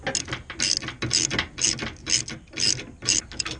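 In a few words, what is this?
ratchet wrench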